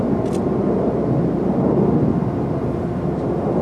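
Distant F-35B Lightning II fighter jet on approach, its engine a steady low rumble that swells slightly near the middle.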